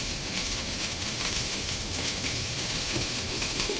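Pot of vegetables cooking over a lit LPG gas burner: a steady hiss with faint crackles.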